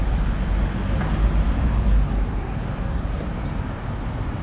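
Town-street background noise: a low, steady rumble of traffic that swells about a second in and eases off again.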